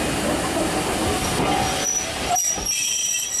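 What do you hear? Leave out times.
Railway coaches rolling close by, a dense rumbling rush of wheels on the rails.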